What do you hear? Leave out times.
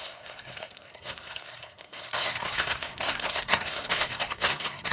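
Parchment paper crinkling and rustling as it is pressed into a metal loaf pan, loudest in two bursts. In the later part the crinkling gives way to a scatter of light clicks and taps.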